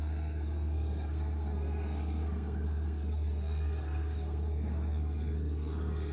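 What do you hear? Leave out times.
Engines of the high-speed passenger ferry Mirangga Alpha running at speed as it passes: a loud, steady, deep drone, with water rushing from its stern spray.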